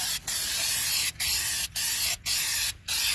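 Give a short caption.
Aerosol can of silver aluminum spray paint hissing as it is sprayed onto a wheel rim.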